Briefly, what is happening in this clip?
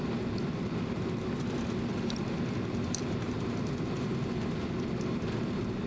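Cabin noise inside a Boeing 767-300 taxiing on the ground: a steady engine drone with a low, even hum under it.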